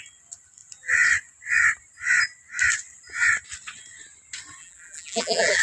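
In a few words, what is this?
crow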